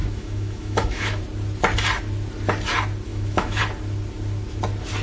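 Kitchen knife cutting through a roll of poppy-seed-paste-filled yeast dough and tapping the wooden board under it, about one cut a second, each cut a quick double tap. A low, evenly pulsing hum runs underneath.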